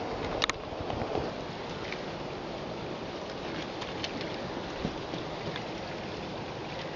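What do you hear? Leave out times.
Scraping, crackling and snapping of boots and hands on wet rock and ferny undergrowth during a climb down a steep cliff on a rope.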